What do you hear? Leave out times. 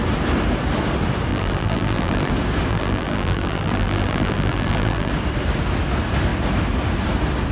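A New York City subway G train running through the station on the elevated line without stopping: a loud, steady rumble of wheels and motors as it comes up and passes alongside.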